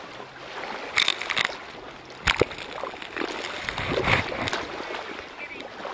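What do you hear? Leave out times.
Water splashing and rushing along the side of a moving boat, with several louder splashes.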